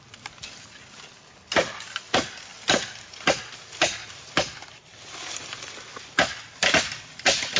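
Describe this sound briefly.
Green bamboo being chopped down by hand.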